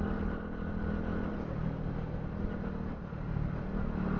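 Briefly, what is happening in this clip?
Motorcycle engine running at a steady speed while riding, with low wind noise underneath.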